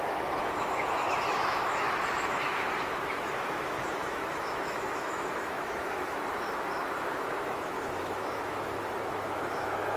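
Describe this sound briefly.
Steady, distant rushing noise of open-air trackside ambience, with small birds chirping faintly throughout.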